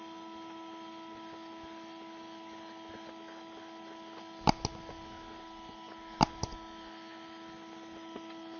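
Vacuum cleaner running steadily through a hose and ballast-vacuum nozzle, sucking loose scatter off a model railway baseboard: a steady motor hum with a rush of air. Two sharp double clicks sound near the middle, about two seconds apart.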